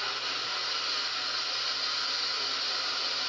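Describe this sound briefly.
Steady rush of a waterfall pouring down a mossy cliff into white water, heard as an even hiss-like roar played back through a television's speakers.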